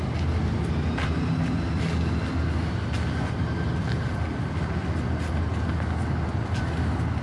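Steady low rumble of distant city traffic, with a scattering of soft footsteps on a gravel path.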